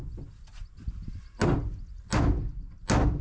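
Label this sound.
impacts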